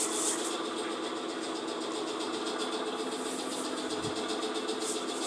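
Steady machine hum with a few held low tones, like a motor running.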